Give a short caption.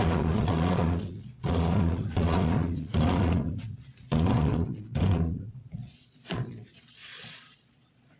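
Close-up scraping, rubbing and knocking as a corrugated plastic drain hose is worked onto a washing machine's drain pump outlet.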